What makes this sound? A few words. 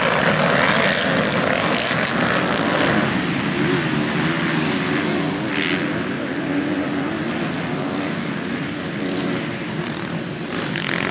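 motocross bikes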